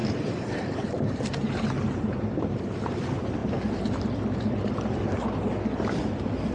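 Boat engine running steadily as a low hum, with water slapping against the hull in short splashes.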